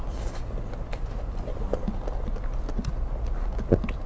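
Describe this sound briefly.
Close-up eating sounds from someone eating soft cream cake with a spoon: chewing and wet mouth smacks, with scattered small clicks, over a low steady hum.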